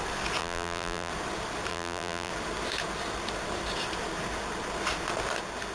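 Steady hiss of room and camera noise, broken by short clicks and rustles from album pages being handled and turned, once about halfway through and in a quick cluster near the end.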